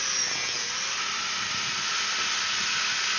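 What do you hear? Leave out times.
Handheld angle grinder with a cut-off disc cutting through a painted steel pipe.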